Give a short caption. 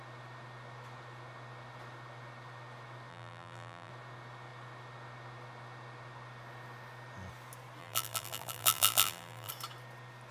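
Steady low drone from running bench equipment.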